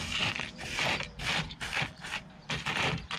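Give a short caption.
Small scrap metal parts (copper contacts, steel springs and screws) being pushed and sorted by a gloved hand on cardboard.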